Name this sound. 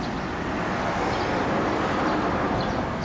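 birds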